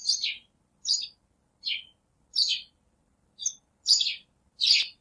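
A bird chirping: a series of short, high chirps, each well under half a second, with clean gaps of silence between them.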